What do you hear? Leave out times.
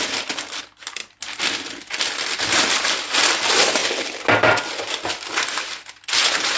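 Sheets of baking parchment rustling and crinkling as they are handled and smoothed flat over a baking tray, in bursts.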